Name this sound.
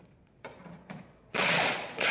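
air hose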